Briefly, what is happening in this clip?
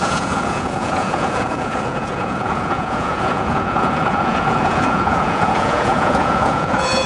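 Low-floor trams running on street track amid road traffic.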